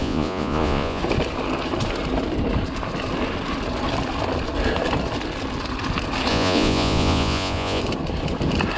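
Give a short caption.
Giant Stance 2 mountain bike riding along a dirt trail: steady tyre noise with frequent knocks and rattles over bumps, and rumbling wind on the microphone.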